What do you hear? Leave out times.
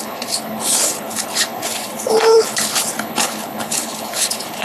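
Snap-off utility knife drawn through corrugated cardboard along a steel ruler in several separate strokes, each a rasping scrape, with clicks and knocks from the cardboard and ruler being handled between strokes.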